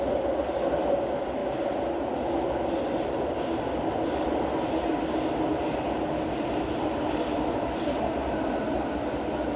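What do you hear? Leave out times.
Brasília Metro série 1000 electric train running through a tunnel, heard from inside the car.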